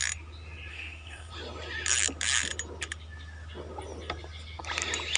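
Small ultralight spinning reel cranked in short bursts, its gears clicking as it winds in line against a hooked barramundi; bursts come about two seconds in and again near the end, over a steady low hum.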